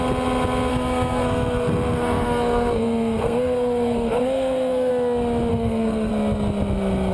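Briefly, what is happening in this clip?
Sport motorcycle engine heard onboard at speed, its pitch climbing steadily between gear changes, with sudden drops on shifts.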